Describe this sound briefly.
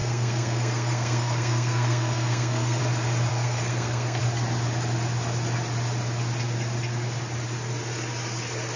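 Champion UH200B commercial undercounter dishwasher running its cycle: a steady low pump hum with water spraying inside the closed cabinet.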